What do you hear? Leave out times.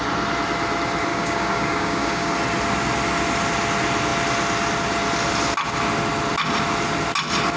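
Truck-mounted concrete boom pump running, a steady engine and hydraulic drone with a high whine, as it sucks the cleaning sponge back through its pipeline.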